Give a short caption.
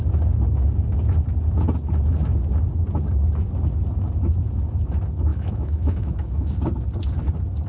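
Car driving on a rough dirt trail, heard from inside the cabin: a steady low rumble from tyres and engine, with frequent knocks and rattles as the car bumps over the uneven ground.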